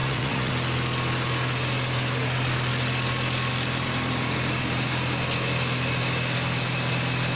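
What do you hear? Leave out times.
Kinnow orange washing, waxing and grading machine running: a steady mechanical noise with a strong low hum.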